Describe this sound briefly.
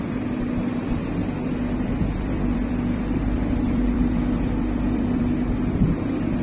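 Steady hum of PCB processing machinery, with a low tone that pulses on and off.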